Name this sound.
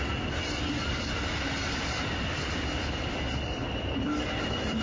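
diesel locomotive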